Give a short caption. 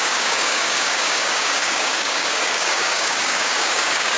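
Fast water rushing through a narrow rock channel: a steady hiss of current.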